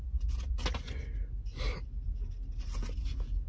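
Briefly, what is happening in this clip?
Paper rustling and crinkling as a small folded eyeglasses warranty booklet is opened and handled, with scattered small clicks and scratchy strokes.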